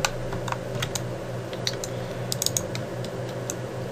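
Irregular clicking of a computer keyboard and mouse, with a quick run of clicks about two and a half seconds in, over a steady low electrical hum.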